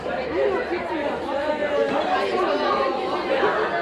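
Classroom of students chattering, several voices talking over one another at once.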